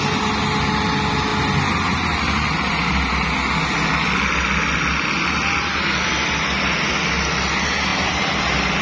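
Two diesel tractors, a Massey Ferguson 385 and a 640 towing it on a chain, running hard under heavy load as they try to pull a sugarcane-laden trolley that is stuck fast. A steady, loud engine drone.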